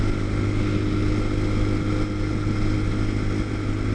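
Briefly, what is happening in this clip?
TaoTao TBR7 motorcycle's single-cylinder engine running steadily while the bike cruises, with a rush of wind and road noise.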